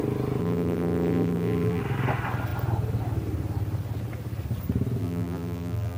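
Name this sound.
engine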